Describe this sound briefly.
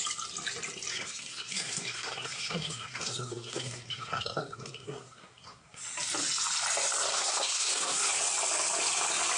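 Raw rice being washed by hand in a metal pot in a stainless steel sink: water swished through the grains.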